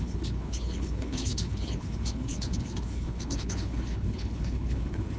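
Felt-tip marker writing on paper: a run of short, quick strokes as a phrase is written out, over a faint steady low hum.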